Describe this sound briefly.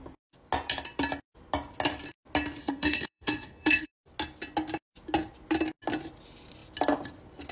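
Glass jars and their wooden lids clinking and knocking on a countertop as they are handled, lifted and set down: a rapid, irregular run of sharp clinks and knocks.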